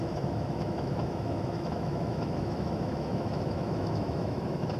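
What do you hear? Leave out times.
Steady road noise from inside a moving car's cabin: tyre and engine rumble.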